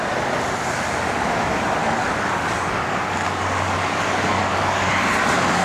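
Steady motor-vehicle noise: an even rush with a low hum beneath it, swelling slightly near the end.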